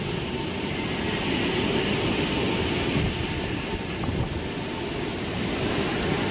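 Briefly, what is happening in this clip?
Hurricane wind buffeting the microphone, with driving rain and floodwater rushing through a flooded street: a loud, steady rumble and hiss that does not let up.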